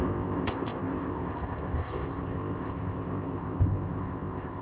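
Steady low background hum and rumble, with a few faint clicks and a soft knock about four seconds in.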